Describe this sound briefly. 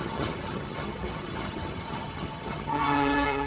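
Darjeeling Himalayan Railway steam toy train running, with a steady rumble and clatter of the carriages on the narrow-gauge track.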